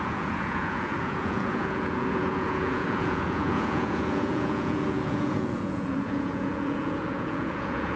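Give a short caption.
A road vehicle passing by.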